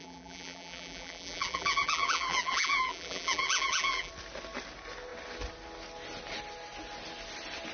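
Rapid high-pitched squeaking from five-week-old puppies at play, in two bursts: the first starts about one and a half seconds in and lasts about a second and a half; after a short pause a shorter one follows.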